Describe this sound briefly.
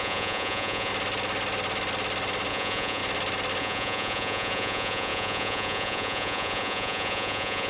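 Film projector running: a steady mechanical whir with a constant low hum.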